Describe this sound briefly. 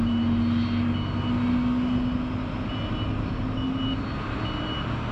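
Boeing 767-300ER's General Electric CF6 turbofan engines running on the ground.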